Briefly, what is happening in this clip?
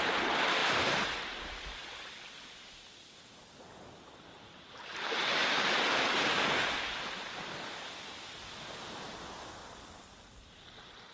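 Sea waves washing onto a sandy beach: a rushing surf that swells and fades in about six surges.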